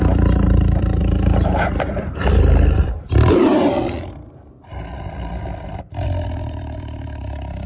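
Tiger roaring: deep, loud roars through the first half, then a quieter, steady low rumble.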